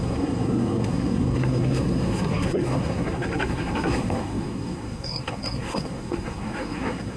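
Dogs panting, with light clicks and one sharp knock a little under two and a half seconds in; a low steady hum sounds under the first half.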